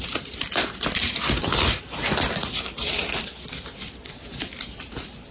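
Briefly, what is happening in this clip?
A deck of divination cards being shuffled by hand: irregular soft rustles and taps as the cards slide against each other.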